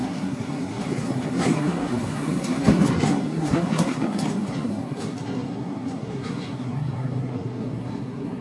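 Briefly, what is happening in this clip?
Heavy diesel engines running: a steady low rumble.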